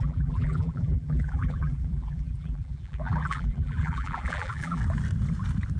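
Wind buffeting the phone microphone as a steady low rumble, with dry reeds and grass rustling and crackling as a dog pushes its head through them, strongest about three to four and a half seconds in.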